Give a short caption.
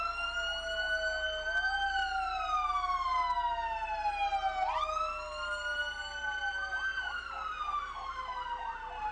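Fire apparatus sirens sounding as the trucks pass.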